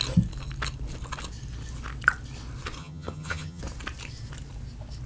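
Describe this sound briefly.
Close-miked chewing of spaghetti and meatballs.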